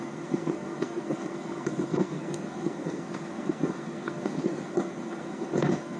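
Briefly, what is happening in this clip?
Small 3D-printed plastic gimbal parts being handled and fitted by hand.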